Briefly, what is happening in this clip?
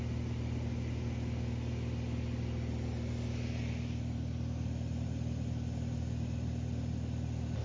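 Single-engine Mooney's piston engine and propeller droning steadily inside the cabin in cruise flight.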